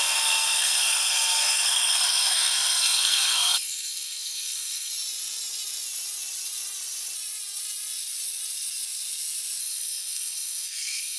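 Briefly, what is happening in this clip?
Angle grinder with a diamond disc cutting a chase into a plaster and brick wall: a loud, continuous high-pitched grinding.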